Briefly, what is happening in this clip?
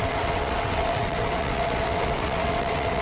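Factory machinery engine running steadily: a loud, constant mechanical drone with a steady hum running through it, starting abruptly.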